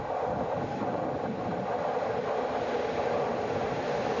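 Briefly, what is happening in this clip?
Class 37 diesel locomotives with English Electric V12 engines passing with a train of test coaches.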